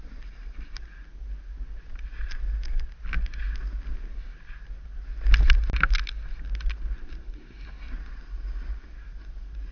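Downhill skiing in powder heard from a helmet camera: a steady rumble of wind on the microphone under the hiss of skis through snow, with scattered sharp clicks. The loudest clatter, about five seconds in, comes as a ski pole is planted.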